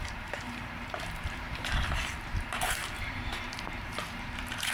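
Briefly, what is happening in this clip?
A utensil stirring thick mashed banana and coconut milk powder in a metal bowl: soft wet squishing with irregular sharp clinks and scrapes against the bowl's side.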